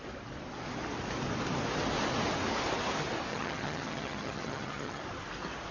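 Sea surf washing on a shore: one long swell of wave noise that fades in, builds to its loudest about two seconds in, then slowly ebbs away.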